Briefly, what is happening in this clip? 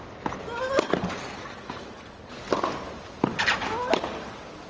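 Tennis rally on a clay court.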